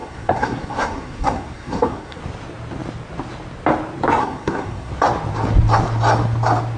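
A steel spoon stirring and scraping a thick wheat-flour, sesame and ghee mixture around an aluminium kadhai, about two strokes a second, with a few sharp clinks of spoon on pan. The stirring stops about three-quarters of the way through.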